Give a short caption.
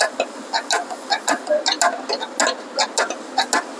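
Metal spanner clicking and clinking on nuts as bolts on a baler's sprocket and chain drive are tightened by hand.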